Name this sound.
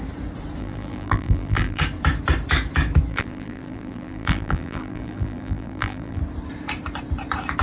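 spoon and bowl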